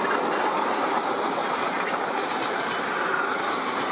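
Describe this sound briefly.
Vintage R1/R9 subway train running past on the tracks, a steady rumble of wheels on rail.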